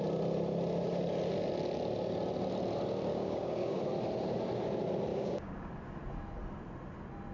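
Loud road traffic with vehicles running. About five and a half seconds in it cuts off abruptly to a quieter low hum.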